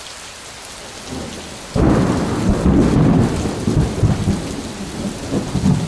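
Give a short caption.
Thunderstorm: steady rain hiss.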